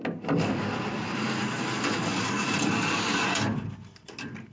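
Electric target carrier of a shooting range running along its overhead rail for about three seconds, bringing the paper target back to the booth; it starts and stops abruptly. A few light clicks and knocks come just before and after it.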